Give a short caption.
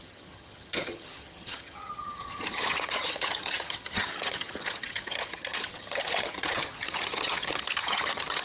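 Plastic packaging bags crinkling and tearing as they are cut open and handled, in crackly bursts.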